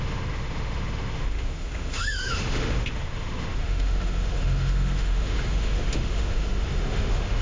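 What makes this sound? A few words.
van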